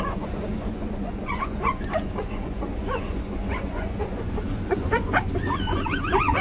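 A litter of very young pit bull puppies, eyes barely open, whimpering and squeaking. Short, high-pitched cries come scattered through and grow more frequent near the end.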